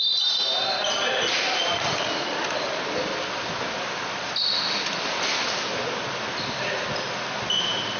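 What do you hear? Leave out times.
Sounds of an amateur basketball game in a large gym: a basketball bouncing on the court, with players and spectators shouting and talking throughout, echoing in the hall.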